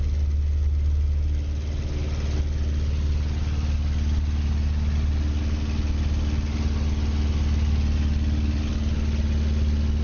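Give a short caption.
Single-engine light aircraft's piston engine and propeller running steadily at takeoff power, heard inside the cabin during the takeoff roll and climb-out.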